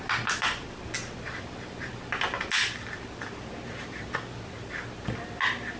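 Thin plastic insulating sheet crinkling and clicking in several short bursts as it is handled and pressed onto a circuit board. The sharpest click comes a little under three seconds in.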